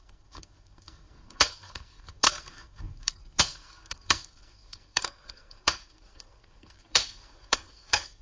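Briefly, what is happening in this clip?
Plastic snap-in clips of a Lenovo G50 laptop's display bezel popping loose as the bezel is pried off, a string of sharp, irregular clicks.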